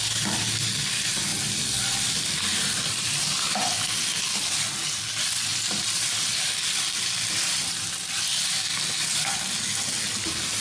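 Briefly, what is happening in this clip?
Raw chicken pieces sizzling in hot oil in a nonstick wok on medium flame, with a steady frying hiss while a spatula stirs and turns them, giving a few sharp scrapes and knocks against the pan.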